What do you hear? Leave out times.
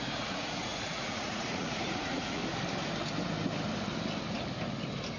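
Dump truck engine running as the truck drives through floodwater, with the steady rush and splash of water thrown up by its wheels.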